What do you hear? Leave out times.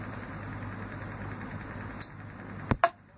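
A steady low mechanical hum, engine-like.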